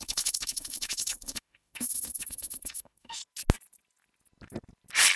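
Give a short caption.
Handheld hot-air blower running with a steady high hiss, drying a touch-up on a wooden table edge.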